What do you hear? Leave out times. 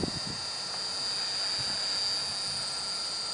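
Electric Esky Belt-CP radio-controlled helicopter in flight: a steady high-pitched whine from its motor and rotor blades, louder at times as it passes. Gusts of wind now and then buffet the microphone.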